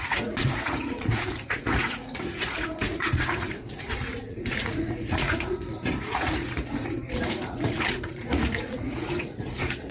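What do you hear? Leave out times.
Hand squishing and kneading raw chicken necks and tails in a wet yogurt-and-spice marinade in a steel bowl: irregular soft wet squelches and slaps.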